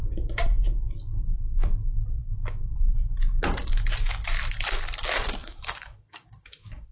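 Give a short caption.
Trading card pack wrapper being handled and torn open, crinkling, with scattered clicks and taps of cards being handled.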